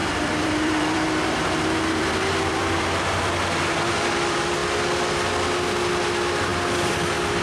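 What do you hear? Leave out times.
Tri-Rail commuter train pulling out: bilevel coaches rolling past with the diesel locomotive pushing at the rear, its engine note rising slowly as the train gathers speed.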